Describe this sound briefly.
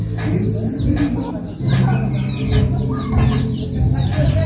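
Chickens clucking and other birds calling, over a steady low hum, with a few sharp clicks.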